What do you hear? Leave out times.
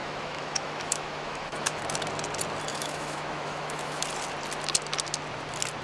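Rock-climbing protection (camming devices and a hex nut) clinking and jangling as it is placed in a rock crack.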